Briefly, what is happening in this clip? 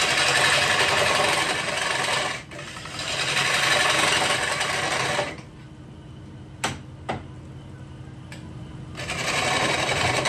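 Wood lathe running while a gouge cuts into a spinning walnut bowl blank.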